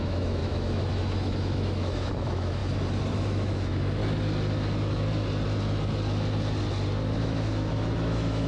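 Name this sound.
ATV engine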